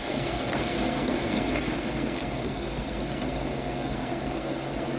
Sound effects > Objects / House appliances
MACHOffc-Samsung Galaxy Smartphone, CU HP LaserJet Pro Printer, Printing Nicholas Judy TDC
An HP LaserJet Pro printer printing.
hp, laserjet, Phone-recording, print, printer